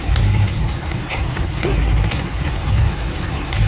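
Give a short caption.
Vegetables and soya chunks frying in a pan, a soft steady sizzle with a few faint clicks.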